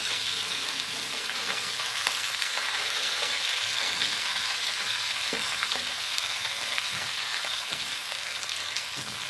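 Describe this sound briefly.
Pieces of fermented sour fish (pla som) deep-frying in a wok of hot oil: a steady sizzle, with scattered clicks and scrapes of a metal spatula turning the fish against the wok.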